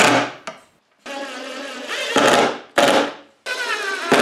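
Cordless impact driver driving screws through a steel lazy Susan bearing into plywood: each run starts as a motor whine and turns into rapid hammering as the screw seats. This happens in several short runs with brief pauses between them.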